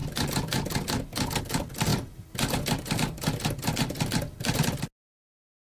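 Typewriter keys clacking in rapid succession, with a short pause about halfway through, then stopping abruptly a little before the end.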